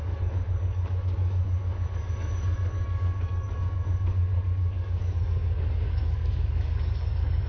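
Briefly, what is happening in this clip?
Pakistan Railways HGMU-30 diesel locomotive hauling an express passenger train.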